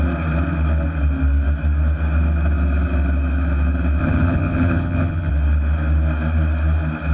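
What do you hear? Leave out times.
Spider-frame hexacopter's six electric motors and propellers running steadily in flight, a constant multi-tone drone hum over a heavy low rumble, heard from the camera mounted on the drone's frame.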